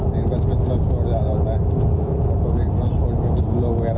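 Bus engine and running gear heard from inside the passenger cabin: a loud, steady low rumble, with a steady hum over it that stops about two-thirds of the way through.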